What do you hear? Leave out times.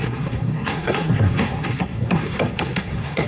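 Butcher's boning knife cutting a lamb shoulder, clicking and knocking against the wooden chopping block and bone in a run of short sharp strokes.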